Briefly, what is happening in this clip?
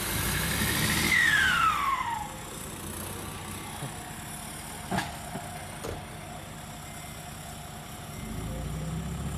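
A dump truck tipping its load of soil.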